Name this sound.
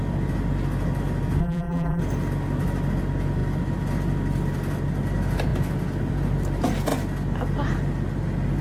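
hum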